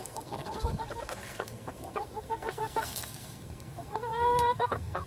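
A flock of hens clucking, with a run of short clucks throughout and one longer, louder held call about three and a half seconds in.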